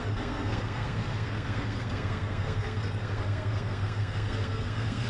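Bus engine running close by, a steady low drone, over general street traffic noise.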